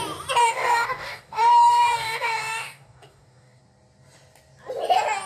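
A young child crying out in high-pitched wails: a choppy burst at first, then one long held wail, and a shorter cry near the end.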